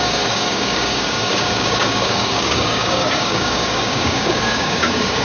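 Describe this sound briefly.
Tokyu Setagaya Line 300-series tram running along the track.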